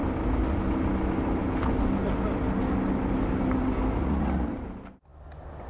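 Bell 427 helicopter's twin turbine engines and rotor running steadily, a hum with several steady tones over a low rumble. It cuts off abruptly about five seconds in, leaving only a quieter background.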